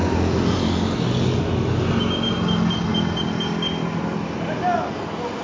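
Street traffic: a motorcycle passing close by with its engine running, over road noise from other vehicles. A thin, steady high tone sounds for about a second and a half in the middle.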